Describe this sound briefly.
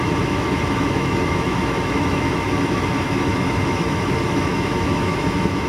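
Gas burners of an Armstrong 80,000 BTU furnace burning steadily: an even, constant rush with a few steady humming tones.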